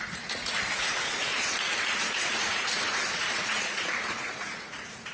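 Audience applauding, a dense patter of many hands clapping that dies away near the end, over a faint steady hum.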